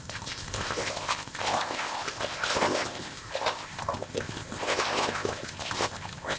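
A dog splashing and sloshing through a muddy puddle, with irregular wet splashes.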